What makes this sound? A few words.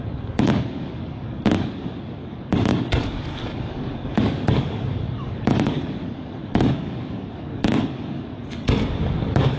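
fireworks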